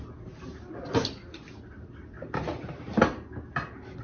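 Objects being handled and lifted out of a cardboard box: a few light knocks about a second in and again past three seconds, with a short rustle of wrapping in between.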